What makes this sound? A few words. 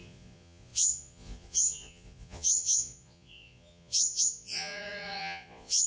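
sunbird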